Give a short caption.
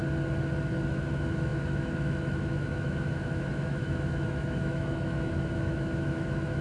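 Steady cabin drone inside a Boeing 737-800 standing still on the ground with its CFM56-7B engines idling: an even low rumble carrying several constant humming tones.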